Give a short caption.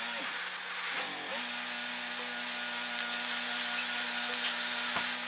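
Electric arc welding on a steel frame.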